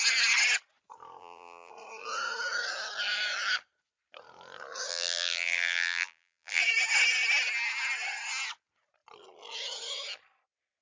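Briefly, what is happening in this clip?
Russian wild boar squealing.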